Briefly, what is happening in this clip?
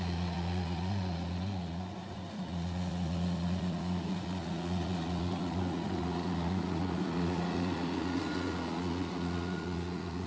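A Kubota combine harvester runs steadily while cutting rice, its engine hum joined by the whir of the cutter and threshing machinery. It grows steadily louder as the machine draws near.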